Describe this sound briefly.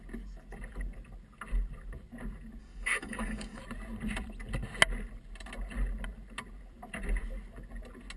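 Small waves slapping and knocking irregularly against the hull of a small motorboat riding in a light chop, with wind rumbling on the microphone.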